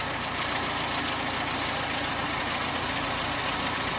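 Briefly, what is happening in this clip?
Citroën DS four-cylinder engine idling steadily and evenly.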